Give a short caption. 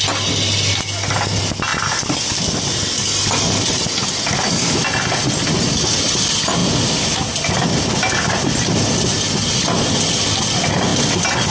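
Automatic fire-sprinkler glass-bulb assembling machine running: a continuous clatter of small metallic clicks over a steady hiss.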